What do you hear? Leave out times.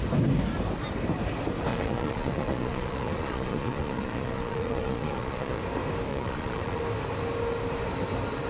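Passenger train running, heard from inside a coach: a steady rumble of wheels on the rails.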